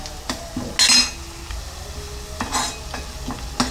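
A steel spoon scrapes and knocks against a non-stick pot as chopped onions and green chillies are stirred in hot oil, with a faint sizzle underneath. The clinks come every second or so, the loudest about a second in. The onions are being sautéed until they turn golden-red.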